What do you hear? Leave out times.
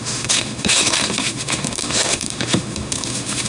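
Baseball trading cards handled in a hand-held stack: faint, scattered papery clicks and slides of card stock as cards are flicked from front to back.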